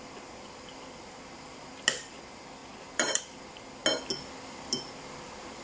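Metal spoon and fork clinking against a ceramic bowl of rice, about five sharp clinks with a short ring, starting about one and a half seconds in.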